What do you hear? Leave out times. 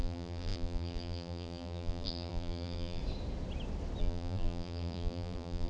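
Outdoor ambience picked up by a trail camera's microphone.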